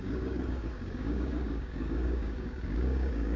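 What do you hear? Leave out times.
BMW S1000RR superbike's inline-four engine running at low revs as the bike rolls slowly.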